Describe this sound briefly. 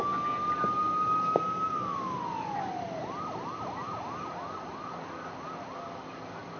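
Police siren.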